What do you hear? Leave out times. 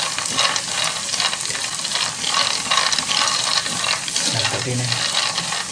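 Peanuts and minced garlic being stir-fried in a nonstick frying pan, stirred with chopsticks: a dense, continuous clatter of peanuts rattling against the pan.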